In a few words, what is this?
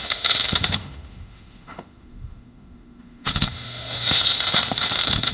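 arc welder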